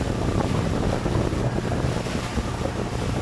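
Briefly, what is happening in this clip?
Small motorboat under way: the engine's steady low drone under the rush of water along the hull, with wind buffeting the microphone throughout.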